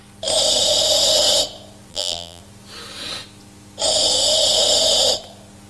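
Forceful ibuki breathing during Sanchin kata: two long, hissing, hoarse exhalations of over a second each, each followed by a short sharp breath.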